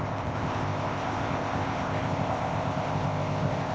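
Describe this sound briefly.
John Deere 1188 combine harvester running while cutting wheat: engine and threshing machinery give a loud, steady low hum with a constant whine above it.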